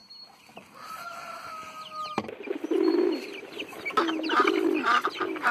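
Farmyard poultry calling. One long held call comes first, then about a third of the way in a run of repeated clucking and quacking calls sets in, about two a second.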